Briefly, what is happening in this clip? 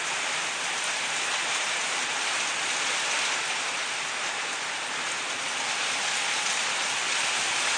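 Heavy thunderstorm rain, a steady hiss throughout.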